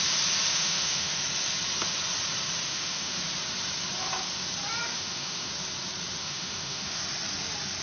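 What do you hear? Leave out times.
A pot of water at a hard rolling boil, hissing steadily as gourd vine tips are blanched in it.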